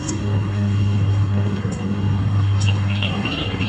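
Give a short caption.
A motor hums steadily and low.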